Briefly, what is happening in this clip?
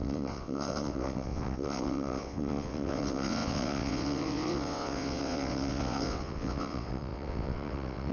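Dirt bike engine being ridden hard, revving up and easing off again and again as the rider works the throttle and gears.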